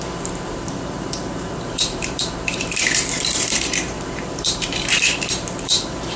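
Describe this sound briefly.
An eggshell being broken open by hand over a mixing bowl.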